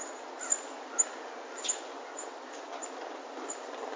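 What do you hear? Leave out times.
Several wild birds calling.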